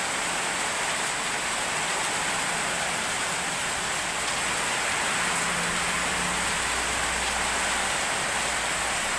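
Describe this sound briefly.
Very heavy rain pouring down on the street and roofs, a dense, steady hiss.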